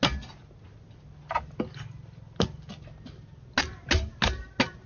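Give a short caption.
Machete chopping the fibrous husk of a young green coconut, trimming it down to open it for drinking.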